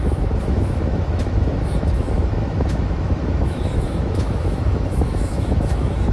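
Steady road and engine noise heard inside a car cruising on a freeway: a low rumble with tyre hiss over it.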